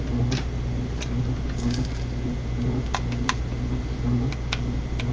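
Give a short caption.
Small craft beads clicking as they are dropped onto a glue-coated canvas.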